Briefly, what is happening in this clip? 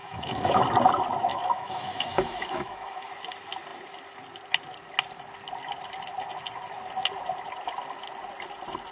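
Scuba regulator breathing heard underwater: three bubbling exhalations and three short, high hissing inhalations, over a constant faint crackling and clicking in the water.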